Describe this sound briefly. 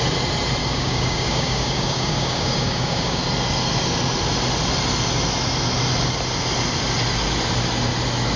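Rotax 912 flat-four engine and propeller of a Jodel D-11 light aircraft running steadily in flight, heard from inside the cockpit as an even drone with a strong low hum.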